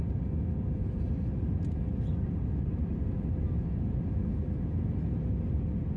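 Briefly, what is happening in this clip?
Steady roar inside the cabin of an Airbus A319 on descent: its CFM56 turbofan engines and the rushing air, heard from a window seat over the wing, with a faint steady whine over the low rumble.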